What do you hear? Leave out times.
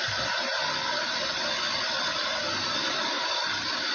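Electric motor spinning a shaft-mounted grinding bit while onyx marble is pressed against it and carved: a steady high whine mixed with the grinding noise of the bit cutting stone, running without a break.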